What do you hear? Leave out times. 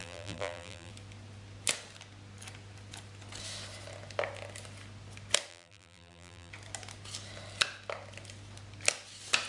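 Handheld Fast Fuse adhesive tape dispenser drawn along cardstock, with a soft hiss as the adhesive strip unrolls and a sharp click each time a strip ends, about five clicks spread through.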